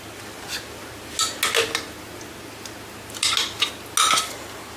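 A metal spoon clinking and scraping against a blender jar as the last of the tomato sauce is scooped out onto the pizza crust, in two short clusters of sharp clinks about one and a half seconds in and again around three and a half to four seconds in.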